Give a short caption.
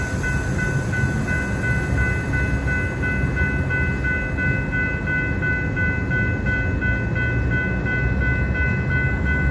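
Diesel commuter-train locomotive running steadily: a low rumble with a steady high-pitched whine of several tones over it.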